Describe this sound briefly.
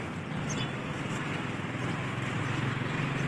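Steady city street traffic noise: a continuous low hum of passing cars.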